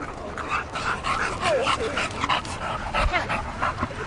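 Dogs barking and yipping in short, overlapping calls, some sliding in pitch.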